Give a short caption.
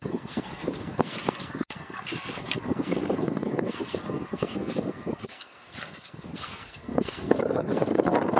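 Footsteps crunching through deep snow, with wind buffeting the microphone.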